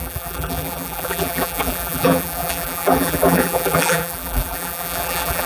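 A plywood panel with thin wood planks glued on is lifted, flipped over and set down on a plastic folding table: wood scraping and rustling, with several knocks through the middle.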